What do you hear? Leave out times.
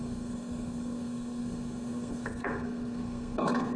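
Glass kitchenware clinking and knocking as a glass measuring cup, a small funnel and small glass bottles are handled and set down.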